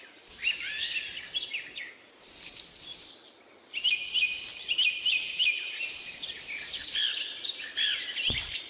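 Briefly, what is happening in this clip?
Birds chirping over and over.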